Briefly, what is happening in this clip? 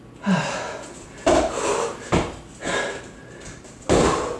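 A man breathing hard while throwing punches and kicks, with short forceful exhalations, about eight of them.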